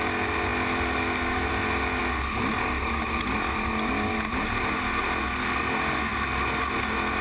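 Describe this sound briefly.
Desert trophy truck engine heard from an on-board camera, running hard and revving up and down.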